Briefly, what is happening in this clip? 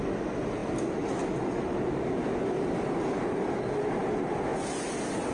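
R62A subway train pulling out of an underground station and accelerating away.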